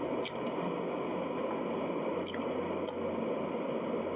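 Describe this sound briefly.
Steady hissing background noise with a few faint ticks in it.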